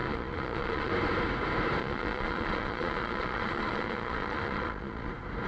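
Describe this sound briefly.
Bajaj Pulsar 150's single-cylinder engine running under way, mixed with steady wind and road noise.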